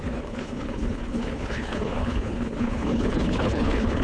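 Mountain bike rolling fast along dirt singletrack: tyre noise and small knocks and rattles from the bike, with wind buffeting the microphone, getting louder about two and a half seconds in.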